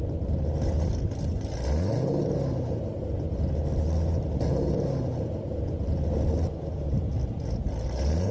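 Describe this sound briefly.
Chevrolet Camaro accelerating hard.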